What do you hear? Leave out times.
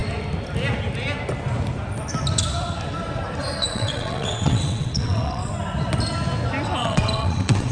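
A basketball bouncing on a hardwood court as players dribble and move the ball, with players' voices calling out. Everything echoes in a large sports hall.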